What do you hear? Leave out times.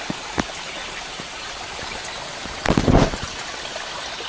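Steady low hiss of trickling water.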